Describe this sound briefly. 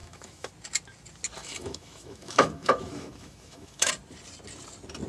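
Flathead screwdriver clicking and scraping against metal inside a rear differential as it pries the axle shaft up to line it up. Irregular light clicks and knocks.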